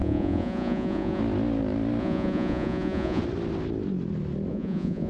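Race quad's engine running hard on a dirt track, heard from a camera mounted on the quad. Its pitch holds fairly steady, falls away as the throttle is rolled off about three and a half seconds in, then rises again near the end.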